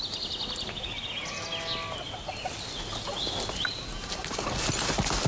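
Chickens clucking and cackling, then horse hooves clattering in the last couple of seconds.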